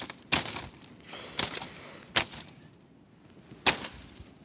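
Boots crunching and stamping in deep snow while struggling to pull free: about five sharp crunches, irregularly spaced.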